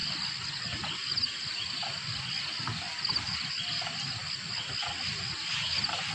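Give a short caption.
Steady outdoor insect chorus.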